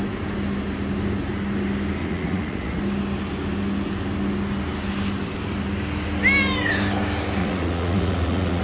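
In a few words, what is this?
cat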